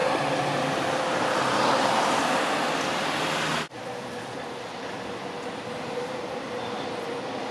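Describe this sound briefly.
Trams running on street track: a steady rumble of wheels on rail as trams approach and pass.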